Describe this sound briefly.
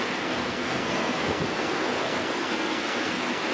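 Freight train of open goods wagons passing close by at speed.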